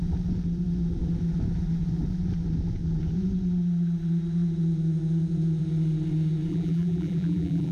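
Multirotor drone's motors and propellers humming steadily as heard from its onboard camera, the pitch stepping up slightly about three seconds in and dropping right at the end, with low wind rumble on the microphone.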